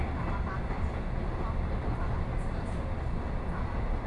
Taoyuan - In the compartment
from Yangmei Station to Fugang Station, Sony PCM D50+ Soundman OKM II